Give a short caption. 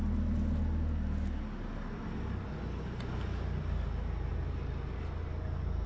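A heavy diesel engine runs steadily with a low hum.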